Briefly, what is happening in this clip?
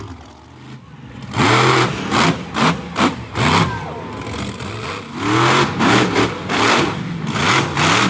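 Monster truck engines revving hard in repeated bursts, the pitch climbing and falling with each blip of the throttle.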